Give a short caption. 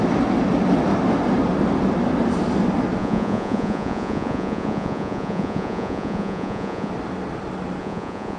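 Electric suburban trains: one pulls away and fades.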